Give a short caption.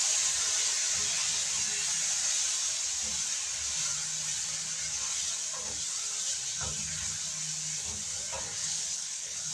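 Pieces of beef kidney going into hot oil in a frying pan, sizzling.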